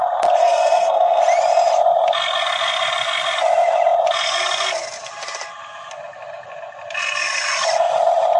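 Radio-controlled model excavators working in mud, with a steady high motor whine. The whine gives way three times to harsher, noisier stretches as the arm moves, and goes quieter for a couple of seconds just past the middle.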